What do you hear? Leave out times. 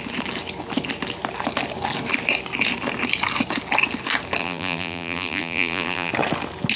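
Close-miked eating: chewing a mouthful of chewy, spicy jjolmyeon noodles mixed with bean sprouts, cabbage and fried pork cutlet, a steady stream of small wet clicks, smacks and crunches.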